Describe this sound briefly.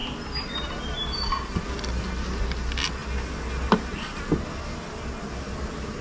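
Honeybees buzzing around wooden hive boxes.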